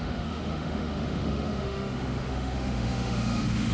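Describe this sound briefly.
Motorcycle engines passing one after another on hairpin bends, with passing cars mixed in; engine pitch rises and falls as the riders change gear and open and close the throttle.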